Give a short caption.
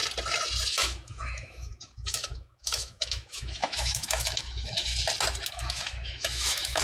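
Irregular clicks, knocks and light clatter of a motherboard and its metal bracket being handled and fitted into a PC case's metal frame.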